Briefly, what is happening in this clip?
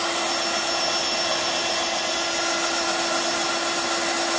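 Handheld hot-air dryer blowing steadily over a painted styrene panel to dry the paint, with a steady motor hum under the rush of air.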